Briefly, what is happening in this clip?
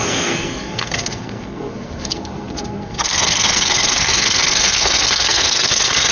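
Hand sanding a 12 mm plywood board with a sanding pad.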